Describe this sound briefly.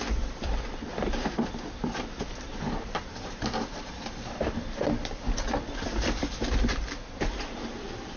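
Knife cutting the packing tape on a cardboard shipping case.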